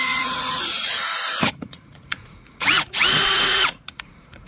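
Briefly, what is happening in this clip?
Cordless drill boring a hole through a metal tube.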